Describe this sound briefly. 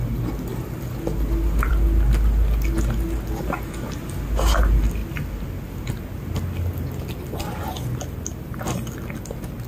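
A dog eating soft rice and beef in soup from a bowl.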